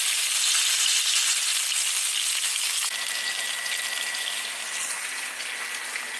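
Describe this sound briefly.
Floured squirrel pieces deep-frying in hot canola oil in a pan.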